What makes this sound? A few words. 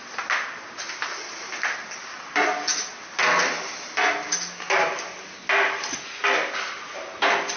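footsteps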